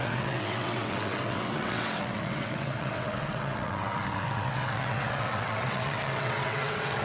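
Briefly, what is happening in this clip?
Engines of several stock pickup race trucks running hard around an oval track, their pitch rising and falling as the trucks pass and lift for the corners.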